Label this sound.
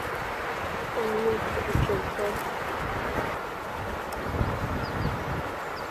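ambience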